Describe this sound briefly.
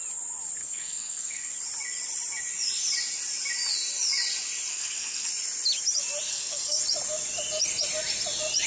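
Wild birds calling in bursts of short, clear whistled notes over a steady high-pitched insect drone.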